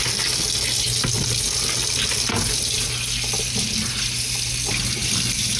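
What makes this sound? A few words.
water tap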